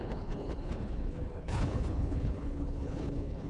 Soundscapes > Other
Epic Dark Trailer Soundscape 001
An epic dark soundscape with cinematic atmosphere. Perfect for trailers, teasers, short films, and multimedia projects. Featuring deep bass, evolving textures, and a suspenseful build-up that creates tension and mystery.
intense, cinematic, ambient, trailer, soundscape, soundtrack, movie, suspense, dark, epic, atmosphere, background, dramatic, mystery, tension, score